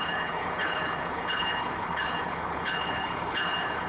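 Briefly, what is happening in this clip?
NJ Transit push-pull train of multilevel coaches pulling out and rolling past, a steady rumble of wheels on rail.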